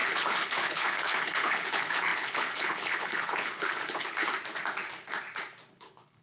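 Audience applauding, a dense patter of many hands clapping that starts suddenly and dies away about five to six seconds in.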